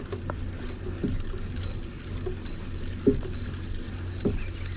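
Three soft, spread-out knocks against a kayak during fishing, over a steady low rumble.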